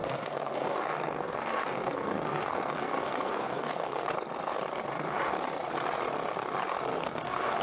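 Skateboard wheels rolling over brick and concrete paving, a steady rumbling roll with one sharp clack a little before four and a half seconds in.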